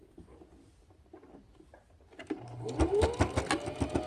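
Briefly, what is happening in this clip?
Electric sewing machine top-stitching along a folded fabric edge.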